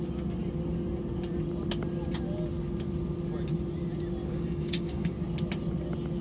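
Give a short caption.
Airbus A320 taxiing after landing, heard inside the cabin: a steady engine hum at idle with a constant droning tone over low rumble, and scattered sharp clicks.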